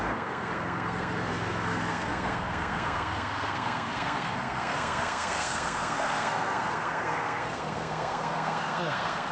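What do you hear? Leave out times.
Steady road traffic on a steel truss bridge: cars driving past on the roadway right beside the pedestrian walkway.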